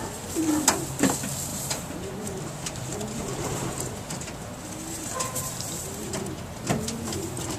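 Domestic pigeons cooing over and over in low, rolling calls, with a few sharp clicks, the loudest about a second in and another near the end.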